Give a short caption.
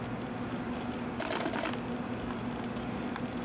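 Gray squirrel cracking and chewing seeds.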